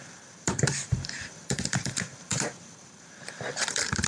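Keystrokes on a computer keyboard, typing commands in short quick bursts of clicks.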